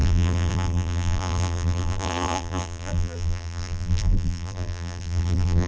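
A mountain bike rattling and knocking on a downhill trail over a steady low rumble, with a short loud hiss about two seconds in and faint voices.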